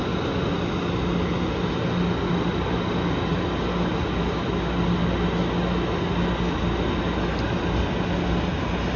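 Amtrak Pacific Surfliner train standing at the platform with its equipment running: a steady rushing hum with a low, constant drone.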